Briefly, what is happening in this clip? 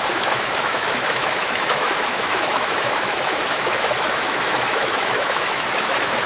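Fast-flowing creek water rushing steadily, heard through a camera submerged in the pool.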